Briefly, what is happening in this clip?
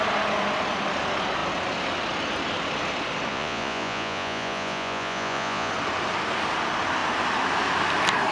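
Ford F-800 catering truck driving past.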